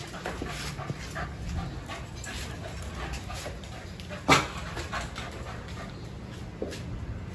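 Dogs panting behind a metal pet fence, with one short, sharp knock about halfway through.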